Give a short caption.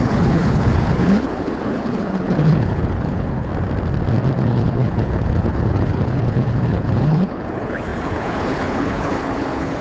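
Wind rushing past the onboard camera of a Firstar 2000 V2 RC FPV glider in flight, with a low hum that rises and falls in pitch several times.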